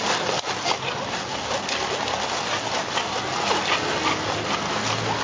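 Carbonated green soda fizzing over ice in a plastic cup, a dense crackle.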